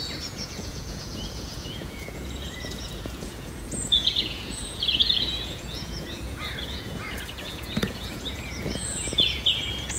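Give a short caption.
Evening songbirds singing in scattered chirps and short phrases from several birds.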